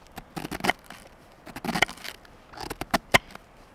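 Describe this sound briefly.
Chef's knife slicing through raw white cabbage on a wooden cutting board: crisp crunches as the blade cuts the leaves, each ending in a knock on the board.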